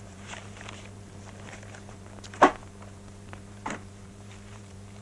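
A newspaper being handled and shaken open, with a sharp paper snap a little under two and a half seconds in and a softer one about a second later. A steady low electrical hum runs underneath.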